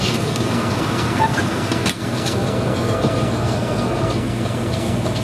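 Microwave oven running with a steady electrical hum while it heats food, with a sharp knock about two seconds in.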